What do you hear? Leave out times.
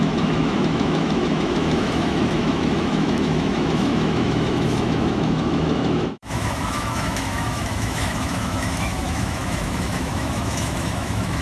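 Steady machinery drone in a poultry house.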